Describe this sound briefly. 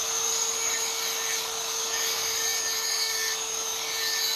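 High-speed rotary tool with a small mounted grinding stone, running at a steady high whine while it grinds the raised staking out of a steel U-joint yoke's bearing-cap bore.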